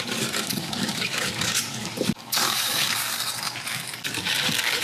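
Water simmering in a stainless-steel pan as bok choy is blanched: a steady bubbling with small ticks and clicks. It drops out for a moment about two seconds in and comes back louder and hissier.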